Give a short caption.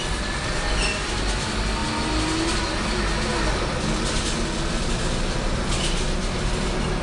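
Scania K230UB city bus under way, heard from inside the passenger cabin: the DC9 five-cylinder diesel and ZF Ecomat automatic gearbox run with a steady low drone, with short clicks and rattles from the body.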